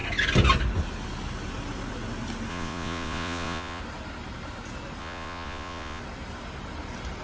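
Street traffic ambience: motor vehicles running on a city street, with a brief louder low rumble about half a second in. The background drops to a quieter, steadier traffic noise about three and a half seconds in.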